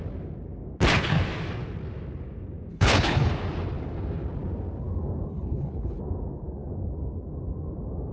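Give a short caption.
A steady low rumble that slowly grows louder.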